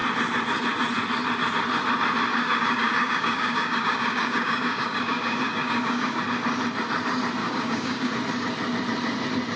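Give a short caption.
Zillertalbahn narrow-gauge steam train going past.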